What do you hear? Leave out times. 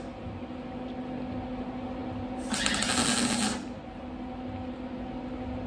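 MIG welder tack-welding steel exhaust pipe sections.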